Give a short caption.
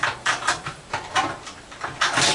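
Irregular metallic clanks and knocks as the parts of a sheet-metal tent stove and its chimney pipe sections are handled and fitted together. There are several louder clatters, with bursts of them in the later part.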